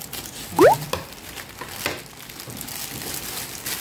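Scissors snipping and plastic wrap rustling as a rubber hex dumbbell is cut free and lifted out of its cardboard box, with scattered crisp clicks. A short rising squeak about a second in is the loudest sound.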